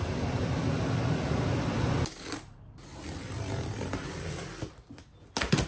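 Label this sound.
truck engine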